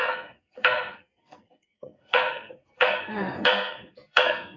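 Kitchen knife chopping zucchini on a wooden cutting board: steady strokes, about one every two-thirds of a second, each a sharp knock with a short ring after it.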